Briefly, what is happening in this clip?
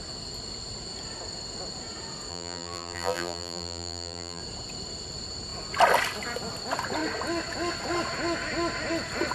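Riverside ambience: a steady high-pitched insect drone over running water.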